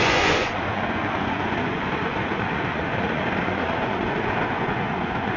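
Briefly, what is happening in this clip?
Lockheed Martin F-35B's Pratt & Whitney F135 jet engine running at high power as the jet hovers on its lift fan, a loud steady rushing noise.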